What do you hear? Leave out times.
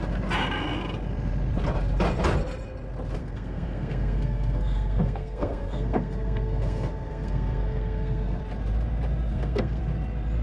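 Kubota compact track loader's engine running under load as it works its grapple, with several sharp metal clanks and a rising and falling hydraulic whine.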